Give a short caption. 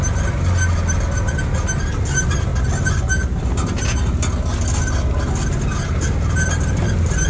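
Side-by-side UTV engine running steadily while driving a rough dirt trail, with scattered knocks and rattles from the machine jolting over the bumps.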